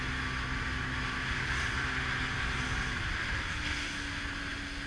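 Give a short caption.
Motorboat engine running steadily underway, with water rushing past the hull and wind on the microphone.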